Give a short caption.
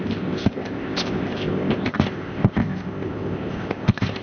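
A volleyball struck again and again as two players pass it back and forth: a run of sharp, irregular slaps and knocks over steady background noise.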